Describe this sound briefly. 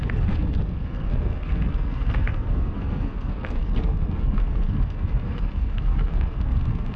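Wheels rolling fast down a loose gravel track, a steady crunching rumble with wind buffeting the microphone and many scattered clicks and rattles of stones and the machine.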